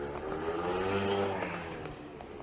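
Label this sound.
vehicle engine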